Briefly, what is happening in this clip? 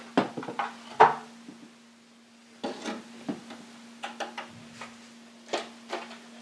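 Plastic clicks and knocks of a VHS cassette being handled and loaded into a video recorder, over a faint steady hum.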